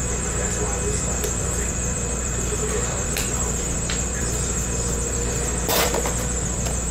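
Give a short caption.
Trading cards handled by hand.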